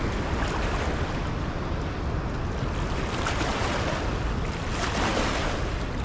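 Turbulent floodwater churning and rushing below a dam spillway, a steady even wash of water noise, with wind buffeting the microphone.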